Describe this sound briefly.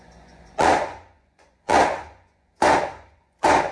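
A GSG 1911-22 .22 LR semi-automatic pistol firing about seventeen single shots in a string.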